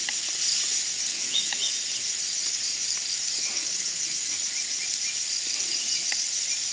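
Rainforest ambience at dusk: a steady high-pitched chorus of insects, broken by a few sharp clicks. A long, drawn-out call begins near the end.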